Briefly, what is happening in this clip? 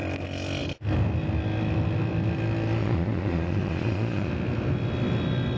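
Motorcycle engine running as the bike is ridden, its pitch rising slowly, over a steady rushing noise.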